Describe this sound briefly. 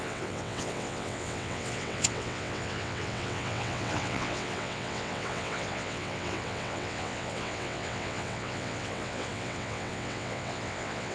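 Steady rush of a fast-flowing river current.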